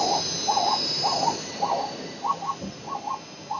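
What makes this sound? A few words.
animal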